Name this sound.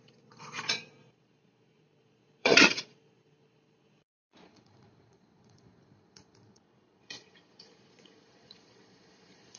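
food mixing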